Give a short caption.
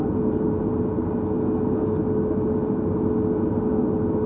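Cabin noise of a Boeing 737 MAX 8 taxiing, heard from a window seat over the wing: its CFM LEAP-1B engines at idle give a steady hum with a couple of held tones.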